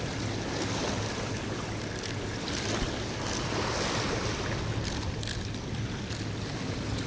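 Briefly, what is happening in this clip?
Small waves washing against jetty rocks, with wind buffeting the microphone and a steady low hum underneath.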